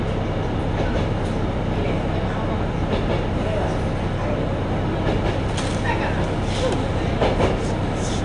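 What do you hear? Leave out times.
Mizushima Rinkai Railway MRT300 diesel railcar running.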